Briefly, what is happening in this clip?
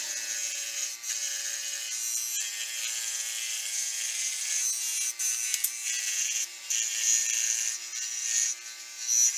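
A small electric power tool running steadily at one pitch, with a hiss that comes and goes as it works the piece.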